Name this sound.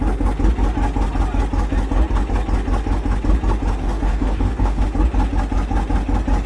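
tractor engine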